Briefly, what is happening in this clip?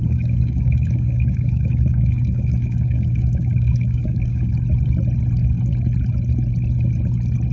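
Muffled water noise as heard by a microphone submerged in a koi pond.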